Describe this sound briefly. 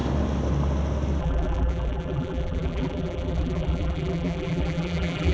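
Traffic on a wet road.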